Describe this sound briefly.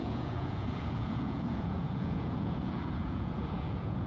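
Boeing 737-800's twin CFM56-7B turbofan engines at takeoff thrust, a steady deep jet rumble on the takeoff roll.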